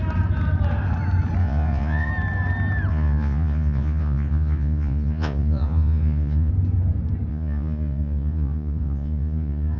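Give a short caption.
Indistinct voices talking over a steady low engine rumble of dirt-track race cars.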